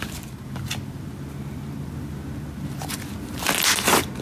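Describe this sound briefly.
Thick, creamy clay slime being squeezed, kneaded and stretched by hand, giving off irregular sharp pops and crackles in quick runs, with a quieter lull early on between them.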